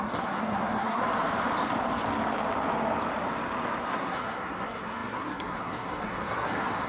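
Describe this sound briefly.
Road traffic.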